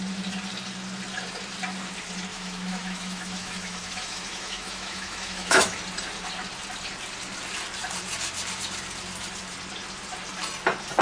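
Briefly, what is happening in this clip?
Crackling and rustling of crispy cornflake-breaded fried chicken being handled and pressed onto a sandwich roll, over a steady low hum.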